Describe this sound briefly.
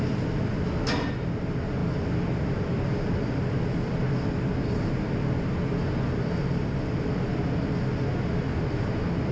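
Commercial kitchen exhaust hood running over a large round flat-top grill: a steady, loud rumble.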